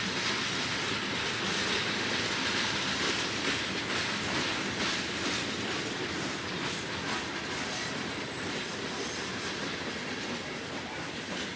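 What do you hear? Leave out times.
A long freight train of coal hopper cars rolling past, its wheels clicking steadily over the rail joints.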